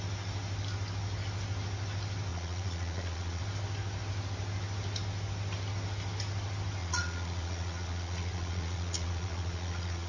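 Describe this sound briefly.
Steady low machine hum, with a few faint clinks of plates and spoons scattered through it.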